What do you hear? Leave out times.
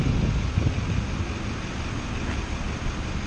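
Steady city street traffic noise with a vehicle engine running.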